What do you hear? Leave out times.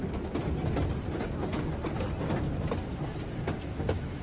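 Taipingshan forest railway's small narrow-gauge tourist train running, heard on board: a steady low rumble with frequent clicks of the wheels over rail joints.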